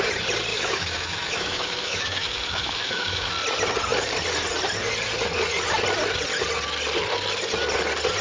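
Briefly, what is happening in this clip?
Rampage Road Rustler 4x4 remote-control toy ATV driving, its small electric motor and plastic gears whining loudly and steadily.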